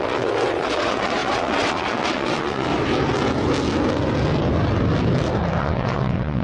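F-14D Tomcat's twin General Electric F110-GE-400 turbofans in full afterburner: a loud, dense jet noise with sharp crackling through the middle as the jet passes. The sound deepens toward the end as it climbs away.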